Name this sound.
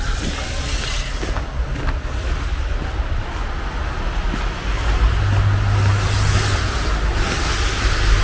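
traffic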